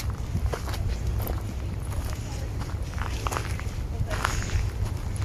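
Footsteps crunching on dry dirt and grass, as a string of irregular short clicks over a steady low rumble.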